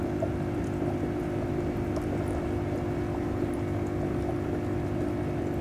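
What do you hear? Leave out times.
A steady low hum with a faint watery hiss and a few light ticks.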